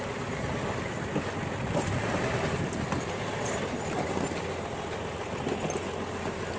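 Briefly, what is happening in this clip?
Heavily loaded old flatbed logging truck's engine running under load as it climbs, its tyres churning through mud and slush.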